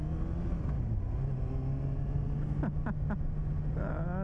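Kawasaki ZX-6R 636's inline-four engine running in first gear on the move, its note steady with a short dip about half a second in. It climbs near the end as the throttle opens.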